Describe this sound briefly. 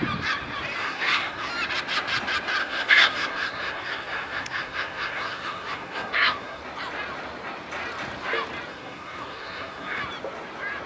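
A flock of gulls calling over the sea, many voices overlapping in quick, repeated pitched cries.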